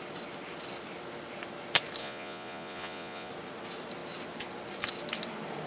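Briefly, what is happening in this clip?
Small sharp clicks and light handling noise as solder pins on wire ends are pushed into a round multi-pin connector until they snap into place, about half a dozen clicks spread out, over a faint steady hum.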